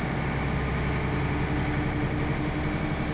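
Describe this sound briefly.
Mercedes-Benz O 405 city bus's rear-mounted diesel engine idling steadily while the bus stands still.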